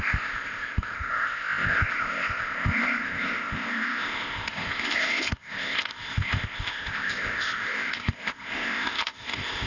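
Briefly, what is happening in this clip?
Race snowmobile engine revving up and dropping back over and over as the throttle is worked through the bumps, with wind rushing past a helmet-mounted camera. Several sharp knocks come through as the sled jolts over the bumps.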